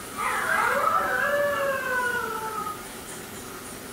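A young German Shepherd howling, husky-style: one long call that starts about half a second in, rises in pitch, then slowly falls and fades out about three seconds in.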